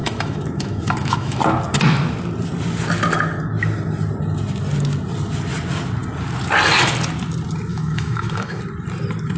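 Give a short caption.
Scattered knocks and scrapes of hands working a water pipe joint in a muddy hole, with a few louder clunks.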